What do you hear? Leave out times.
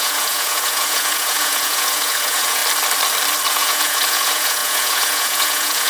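Steady hiss of running water from a small terrarium waterfall, with no breaks or distinct events.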